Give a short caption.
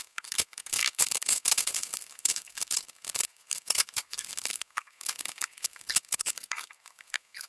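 Hand masonry work on a brick surround: a dense, irregular run of short scrapes and clicks as bricks and mortar are handled and worked.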